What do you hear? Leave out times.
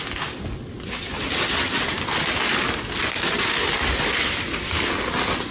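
Newspaper rustling and crinkling as it is folded and wrapped tightly by hand around a package.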